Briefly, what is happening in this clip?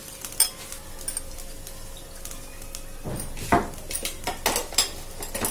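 Rice being tipped into a pot of chicken broth.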